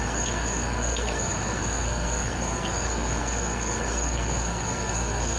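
Insects, crickets by the sound, trilling steadily at a high pitch in an even pulse, with a few faint clicks from wet handling.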